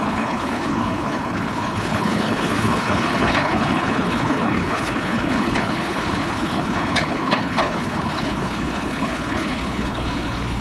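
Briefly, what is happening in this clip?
Cat tracked excavator's diesel engine running steadily as it digs.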